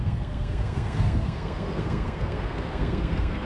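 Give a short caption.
Wind buffeting the microphone: a steady, heavy low rumble.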